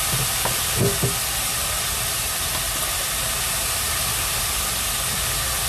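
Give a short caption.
Diced carrot, celery and onion sautéing in olive oil in a stainless steel saucepan while being stirred with a wooden spoon.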